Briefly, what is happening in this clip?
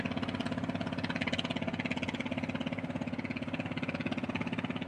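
The ship KL Laksamana Malahayati's diesel engines running steadily with an even low hum as the ship gets under way from the berth.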